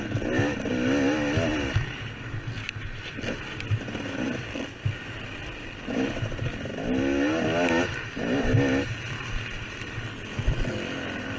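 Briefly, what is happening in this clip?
KTM 300 two-stroke dirt bike engine revving up and down over and over as it is ridden through mud and ruts.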